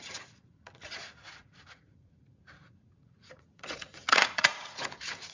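A sheet of cardstock rustling and scraping as it is handled and slid against a large paper punch, in several short bursts. The loudest bursts come near the end, with a couple of sharp taps.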